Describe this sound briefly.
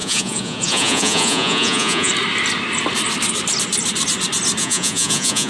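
Hand sanding on a handmade knife: quick, even back-and-forth rubbing strokes of abrasive against the steel and wood.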